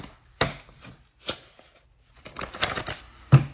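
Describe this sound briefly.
A stack of paper index cards being shuffled by hand: irregular papery flicks, slaps and rustles.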